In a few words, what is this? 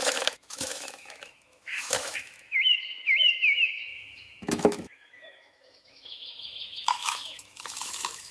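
toy motor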